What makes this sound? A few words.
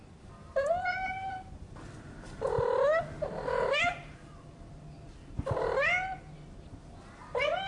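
cat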